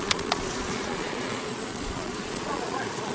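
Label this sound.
honeybees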